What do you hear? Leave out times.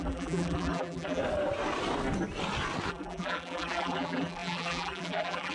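A long ladle stirring a thin haleem mixture in a large metal cooking pot: repeated scraping and knocking against the pot's sides, with the liquid sloshing.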